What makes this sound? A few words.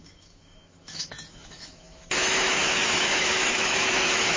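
angle grinder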